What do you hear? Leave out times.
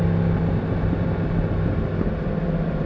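Stock Yamaha MT-10's crossplane inline-four running on the road with the stock exhaust. Its pitch sinks slowly as the bike rolls off the throttle.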